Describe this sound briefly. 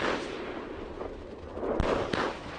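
A 30 mm, 19-shot firework battery firing shot after shot.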